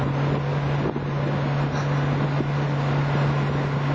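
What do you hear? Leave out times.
Tow vehicle's engine running at steady revs, with wind buffeting the microphone.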